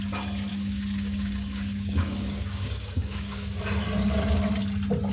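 Washing machine on its spin cycle, a steady hum with its waste water running through the PVC drain pipe.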